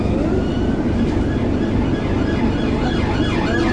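Steady low rumble of an idling bus heard from inside the passenger cabin. About two and a half seconds in, an emergency vehicle's siren comes in, its pitch sweeping rapidly up and down and growing stronger toward the end.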